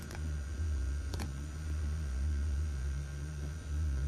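Steady low hum, with two faint clicks about a quarter second in and about one and a half seconds in.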